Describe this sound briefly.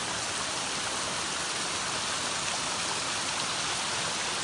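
Rushing creek water tumbling over boulders and rocks, a loud, steady rush.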